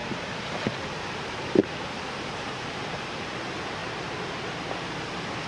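Steady rush of a flowing stream, an even hiss of moving water. A single brief thump about one and a half seconds in.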